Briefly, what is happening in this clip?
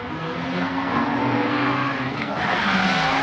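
Two drift cars tandem drifting at high revs, engines rising and falling in pitch as the drivers work the throttle, with tyres squealing and skidding.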